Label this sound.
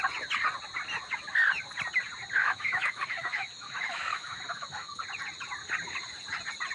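chickens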